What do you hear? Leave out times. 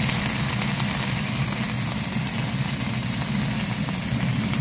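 Food sizzling on a large iron griddle while metal spatulas scrape and toss it.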